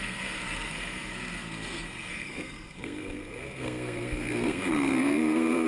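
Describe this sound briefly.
Motocross dirt bike engine revving hard and falling back again and again as it accelerates down the straights and backs off the throttle for jumps and turns.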